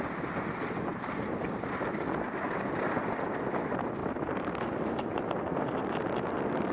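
Wind rushing over the camera microphone as a skier goes downhill, with the steady hiss of skis sliding on groomed snow.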